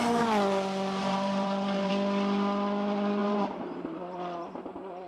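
Racing car engine held at high revs with a steady note that dips slightly in pitch about half a second in. It gets quieter about three and a half seconds in and dies out near the end.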